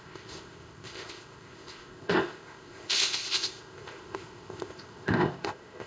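Household handling noises: a sharp knock about two seconds in, a short rustling hiss just after, and a second knock near the end, over a low steady hum.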